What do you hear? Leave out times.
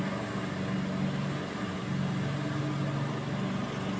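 A steady low mechanical hum with a slightly wavering pitch, like a motor running without a break.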